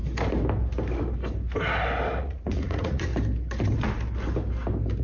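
Light taps and knocks of PVC drain pipe and fittings being handled and pressed together overhead as a glued joint is set, with a brief rustling noise about one and a half seconds in, over a steady low hum.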